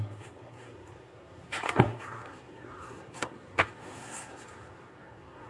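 A thick textbook being handled and opened by hand: a soft rustle and knock of the cover about one and a half seconds in, then a couple of sharp taps and a brief papery swish as a page is turned about three and a half seconds in.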